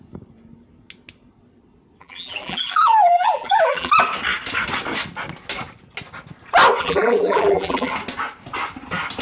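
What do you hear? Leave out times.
Pit bull barking excitedly at a laser pointer's dot.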